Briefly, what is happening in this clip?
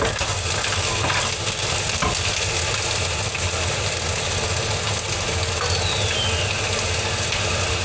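Green mussels in their shells sizzling in oil in a frying pan, with scattered scrapes and clicks of a spatula turning them against the pan.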